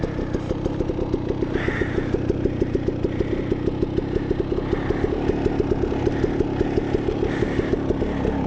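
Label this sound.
dirt bike engine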